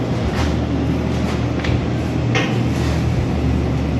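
A few light clicks and knocks as a frying pan is handled on a gas stovetop, over a steady low hum.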